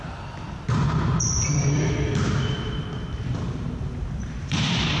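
Volleyball being struck during a rally: three sharp smacks, the first about a second in, then more roughly every one and a half to two seconds, echoing around a large gym hall.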